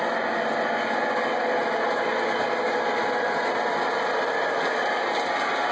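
O-scale model diesel locomotive and its train running along the layout track, giving a steady mechanical rumble of motors and wheels on the rails.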